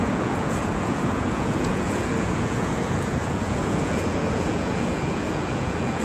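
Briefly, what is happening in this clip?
Steady city road traffic: cars and buses running along a wide street, heard as an even rumble and hiss.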